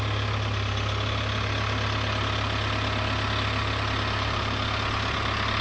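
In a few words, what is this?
backhoe engine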